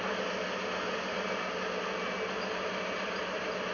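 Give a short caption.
Steady drone of an idling engine with several held tones, unchanging throughout.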